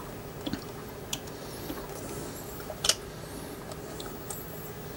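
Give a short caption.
Light taps of a small gunsmith's hammer on a pin punch, driving the trigger pin out of a CZ 457 rifle action. A few scattered clicks come first.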